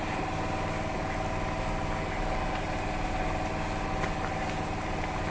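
A steady mechanical hum with several fixed tones, like a motor or engine running at constant speed.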